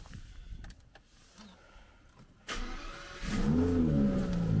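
Aston Martin engine cold-starting in freezing weather: a few light clicks, then about three seconds in the starter cranks, the engine catches with a brief flare of revs, and it settles into a steady idle.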